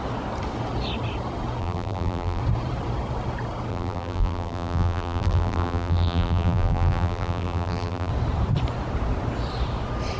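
Outdoor ambience dominated by a fluttering low rumble of wind buffeting the camera's microphone, with a few soft thumps. A few faint high chirps come through about a second in and again near the middle and later on.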